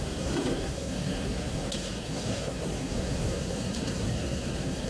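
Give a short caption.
Steady hiss of a gas burner with oil frying in an iron kadai, broken by a few sharp clinks.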